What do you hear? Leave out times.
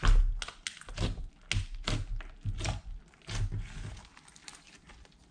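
Purple glitter slime being kneaded and pressed by hand, giving quick clusters of wet crackles and pops.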